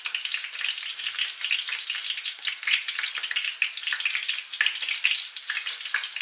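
Eggplants frying in hot oil in a pan: a steady sizzle with many small, irregular crackles and pops.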